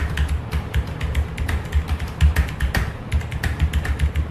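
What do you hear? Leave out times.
Computer keyboard being typed on.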